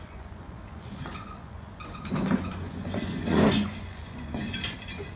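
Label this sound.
mower handling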